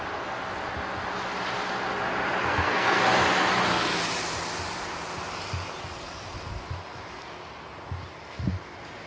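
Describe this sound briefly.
Two cars passing along a snowy road, the hiss of tyres swelling up and fading away each time.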